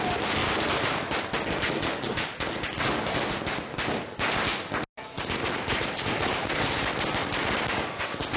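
A long string of firecrackers bursting in a continuous rapid crackle of loud bangs, breaking off briefly about four and a half seconds in and then going on.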